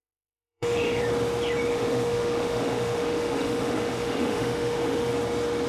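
Silence for about the first second, then outdoor ambience: a steady hum with a few short, faint bird chirps.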